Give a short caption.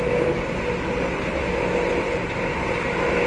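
Passenger train running, heard from inside the carriage: a steady rumble of wheels and running gear with a constant hum.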